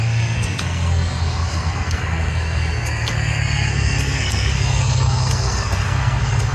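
Grub hoe chopping and scraping through soil and sod, heard as faint irregular ticks, over a steady low rumble that is the loudest sound.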